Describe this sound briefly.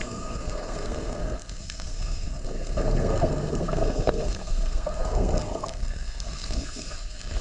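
Underwater sound of scuba divers breathing through their regulators, with bursts of exhaled bubbles rising past the camera, muffled through the waterproof camera housing.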